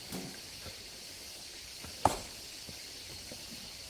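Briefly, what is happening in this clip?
A few sharp knocks at uneven intervals over a steady high hiss.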